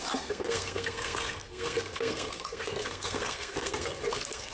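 Kitchen containers being handled and set down, giving irregular clatter and knocks with one sharp knock about two seconds in, over a faint steady hum.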